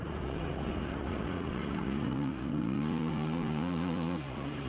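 Off-road vehicle engine under way over rough ground, its pitch rising about halfway through as the throttle opens, holding with an unsteady waver, then dropping off near the end. Steady rushing wind noise runs underneath.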